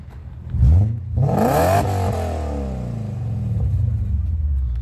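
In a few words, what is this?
car engine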